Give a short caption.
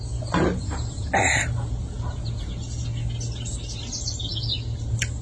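A person eating fufu by hand and drinking from a mug.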